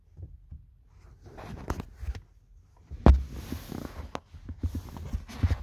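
Taps, knocks and rubbing as a sock-clad foot presses a car's metal-faced pedals and shifts on the floor mat, mixed with handling noise as the camera is moved. The loudest is a sharp knock about three seconds in, followed by about a second of rustling.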